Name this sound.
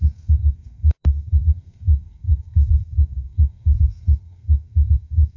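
wind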